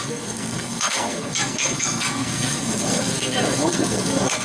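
Food sizzling on a hot teppanyaki steel griddle, with a series of sharp metal clacks from the chef's spatula striking the plate: a few close together in the first two seconds and one more near the end.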